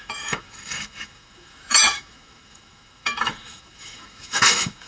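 Steel bar knocking and clinking against the crankshaft and block of a Chevy 235 straight-six as it is levered to turn the crank, which does not budge because the engine is seized. Five metallic knocks with a ringing tone, the loudest a sharp knock about two seconds in.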